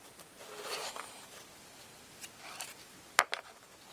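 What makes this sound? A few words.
card pack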